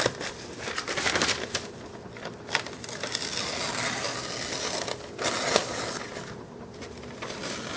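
Kershaw Skyline pocket knife push-cutting thin phonebook paper, the paper rustling and crinkling in the fingers in irregular bursts as the blade slices through without snagging.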